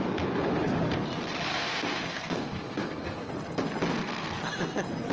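Aerial fireworks going off: a loud boom at the start, a crackling hiss about one and a half seconds in, then a string of sharp bangs about every half second.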